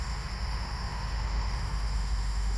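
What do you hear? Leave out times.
Evening insect chorus: crickets giving a steady high-pitched buzz.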